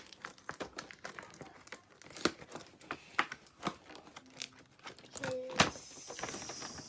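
Cardboard L.O.L. Surprise OMG doll box being handled and worked at to open it: irregular crinkling and crackling of the packaging, with one louder snap about two-thirds through followed by a brief hiss.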